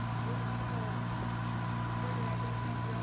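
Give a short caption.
A 1948 Cockshutt 30 tractor's engine running steadily under load as it drags a weight-transfer truck, holding one even pitch throughout.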